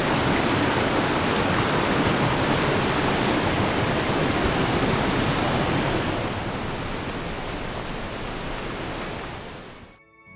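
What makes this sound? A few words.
stream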